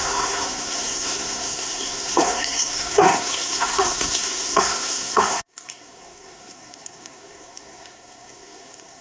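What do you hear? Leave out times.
Egg and dried anchovies sizzling in a frying pan, with a wooden spatula knocking and scraping against the pan several times.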